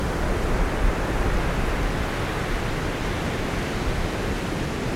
Taitung City, Taiwan - the waves
At the beach, Sound of the waves, Zoom H6 M/S, Rode NT4
Taitung County, Taiwan, 15 January 2014, 16:00